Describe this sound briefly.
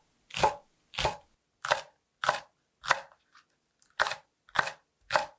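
Kitchen knife slicing green onion on a wooden cutting board.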